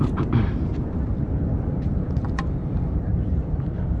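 Steady low rumble of wind on the microphone, with a few sharp taps in the first half second and again about two and a half seconds in.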